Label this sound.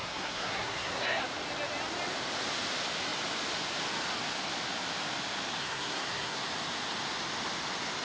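river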